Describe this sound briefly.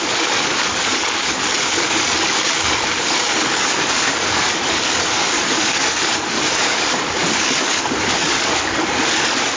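Stream water being scooped and thrown by hand, a continuous heavy splashing of many overlapping throws.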